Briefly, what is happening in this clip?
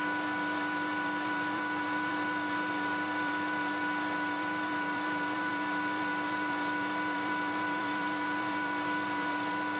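Gosan 1740A metal lathe running at a steady speed, a constant whine made of several held tones.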